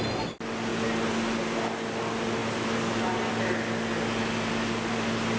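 R160 subway train running: a steady rumble of wheels on the rails with a steady hum. The sound cuts out for an instant under half a second in.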